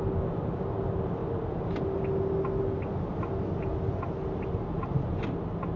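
Cabin noise of a 2024 Renault Grand Koleos hybrid on the move: steady road and tyre rumble with a faint steady hum. From about two seconds in, the turn-signal indicator ticks evenly, about two and a half ticks a second, and stops shortly before the end.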